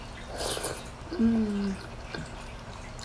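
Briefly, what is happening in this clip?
Close, wet mouth sounds of a person eating by hand.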